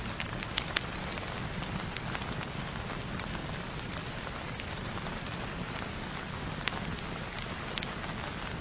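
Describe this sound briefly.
Steady rain ambience mixed with a crackling fireplace: an even wash of rain with many small scattered pops and ticks throughout.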